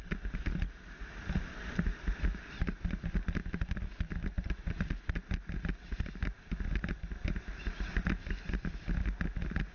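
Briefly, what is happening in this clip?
Trail motorcycle riding along a bumpy dirt track, its engine running under heavy wind buffeting on the microphone.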